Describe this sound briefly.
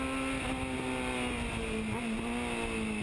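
Kawasaki Z1000's inline-four engine heard onboard at circuit pace, its pitch climbing under throttle and sinking back several times as the bike accelerates along straights and slows for corners, over a steady rush of wind noise.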